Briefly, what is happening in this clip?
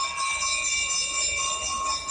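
A temple bell ringing continuously in a steady metallic peal throughout a puja.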